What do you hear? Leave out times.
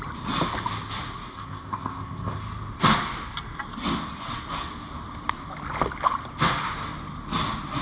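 A hooked peacock bass being fought to a kayak: water splashing and sloshing as the fish thrashes near the surface, with irregular knocks and clicks throughout.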